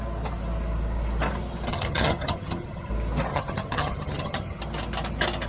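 JCB 3DX backhoe loader's diesel engine running steadily while the backhoe arm works. From about a second in comes a run of sharp knocks and clatters, with the loudest just before the end.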